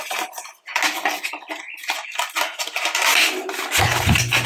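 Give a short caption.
Cardboard retail box of a portable SSD being unpacked by hand: the sleeve is slid off and the inner box opened.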